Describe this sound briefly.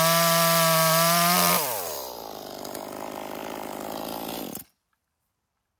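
Ported Echo 2511T two-stroke top-handle chainsaw cutting through a log at full throttle with a steady high engine note.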